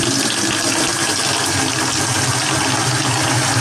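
Cold water running from a laundry-sink faucet into a plastic bucket, a steady splashing hiss, with a steady low hum in the plumbing underneath, which the owner blames on thermal expansion.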